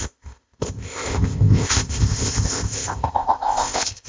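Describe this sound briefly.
Rhode Island Red hens clucking.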